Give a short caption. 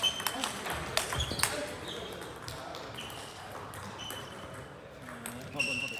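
Table tennis balls clicking on tables, bats and the floor around a sports hall, with scattered short shoe squeaks on the hall floor and voices in the background.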